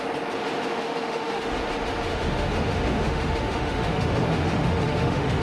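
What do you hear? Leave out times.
Steady mechanical drone with several constant hum tones over a noisy wash.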